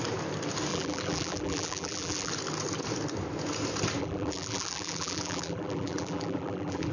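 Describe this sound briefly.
Crinkling and rustling of a cardboard toy box and its thin clear plastic tray being handled, in several bursts.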